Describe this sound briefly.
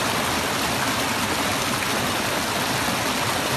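Fast-flowing creek water rushing steadily over a shallow bed.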